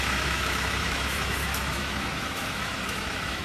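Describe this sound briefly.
A small box truck's engine running as it drives away ahead, its low rumble slowly fading.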